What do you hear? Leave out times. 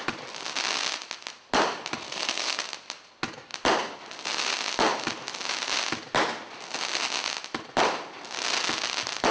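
Standard Fireworks 'Champagne Sparkle' multi-shot barrage cake firing.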